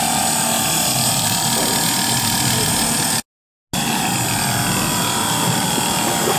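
Electric vibrating massager strapped to the back of a hand, its motor running with a steady buzz while it is worked over a man's back. The sound cuts out completely for about half a second near the middle, then carries on.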